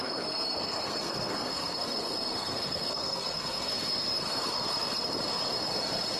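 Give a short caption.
Erickson S-64 Air-Crane heavy-lift helicopter running close by: a steady, piercing high-pitched turbine whine over the rush of the main rotor.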